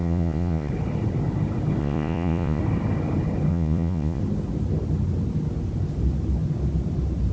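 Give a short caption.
Steady low rumble of background noise.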